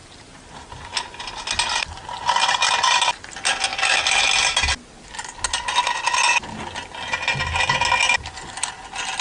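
Fingers rubbing and scratching over the ridged, heart-shaped cavities of a metal baking pan: a dry rasping scrape in five or so spells of a second or two, with short pauses between.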